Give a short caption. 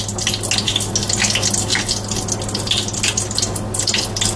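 Hot mineral oil in a saucepan sizzling with a steady, dense crackle of tiny pops around pieces of laser-sintered nylon heating in it. The popping is taken to be moisture in the nylon boiling off.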